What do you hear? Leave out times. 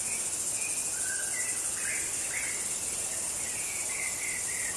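Jungle night ambience.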